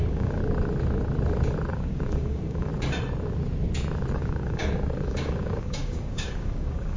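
Domestic cat purring steadily, a continuous low rumble, with scattered faint clicks over it.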